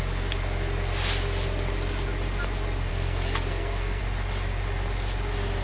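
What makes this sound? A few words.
bird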